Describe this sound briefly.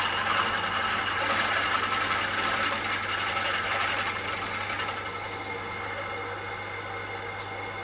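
Pillar drill running with a 7/16 in bit, feeding into the cast aluminium body of a BTH KC2 magneto to drill the tapping hole for a half-inch BSF thread.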